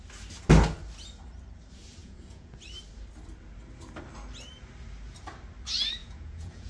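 Canaries giving a few short, high chirps with a bend in pitch, the last one the loudest. A single loud knock comes about half a second in.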